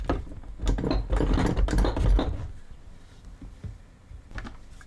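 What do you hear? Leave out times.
Hard 3D-printed plastic parts knocking and rattling against each other as a PLA chassis plate is pushed and worked into place in the robot's wheeled base.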